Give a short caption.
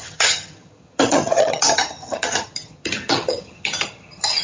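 Aluminium kadai and a perforated metal ladle clattering and scraping on a gas stove: a string of irregular metallic knocks as the pan is handled and set back on the burner grate.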